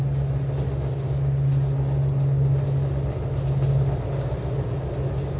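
Running noise inside a descending aerial tramway cabin: a steady low hum over a rushing rumble. The hum eases about four seconds in.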